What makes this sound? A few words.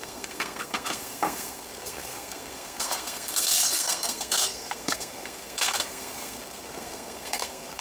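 stew pot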